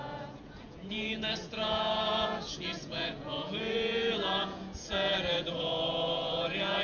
l'viv, prospekt svobody - sunday choir gathering
Lviv Oblast, Ukraine, 30 August 2009, ~17:00